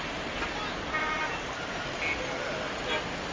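Road traffic noise from busy roads below, with a couple of brief car-horn toots.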